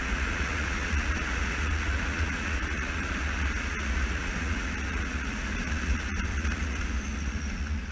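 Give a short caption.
Car driven at speed, heard from inside the cabin.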